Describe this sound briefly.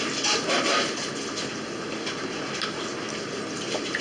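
Metal fork clinking and scraping against a plate of strawberries: a few separate sharp clinks.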